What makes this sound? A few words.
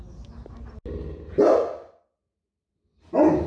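dog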